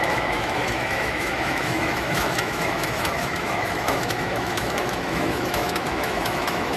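Tinplate electric toy train running on three-rail tinplate track: a steady rumble of wheels and motor, with rapid irregular clicking from about two and a half seconds in as the cars roll over the track crossing and rail joints.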